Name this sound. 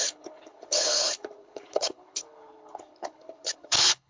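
power tool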